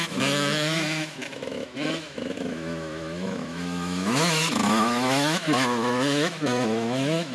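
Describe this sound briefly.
Dirt bike engines revving up and down as the bikes ride laps of a muddy track, pitch rising and falling as they accelerate and ease off through the turns.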